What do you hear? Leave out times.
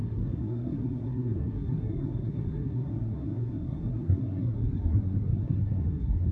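Cabin noise inside a jet airliner descending to land with flaps extended: a steady rumble of engines and airflow, with a thin steady whine running through it.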